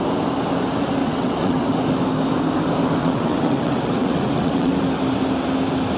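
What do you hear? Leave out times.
Steady road traffic noise, a constant wash with a low hum under it.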